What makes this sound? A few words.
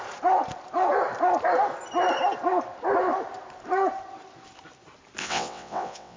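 dog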